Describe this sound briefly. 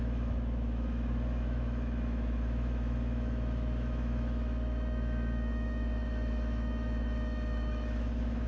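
Diesel engines of a Bobcat loader and a Kubota mini excavator running steadily, heard from on the Bobcat itself.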